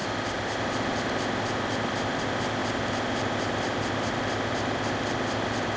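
Airbrush spraying heavily thinned paint: a steady hiss of air, with a faint, fast pulsing high up at about four a second.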